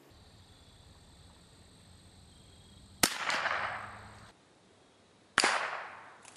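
Browning Buck Mark Sporter .22 LR rifle firing CCI 40-grain standard-velocity rounds: two sharp shots about two seconds apart, each with a tail that fades over about a second.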